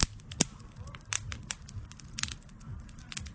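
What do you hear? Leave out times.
Wood campfire crackling.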